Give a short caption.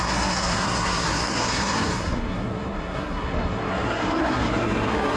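Highway traffic noise: a steady rumble of diesel truck engines and tyres.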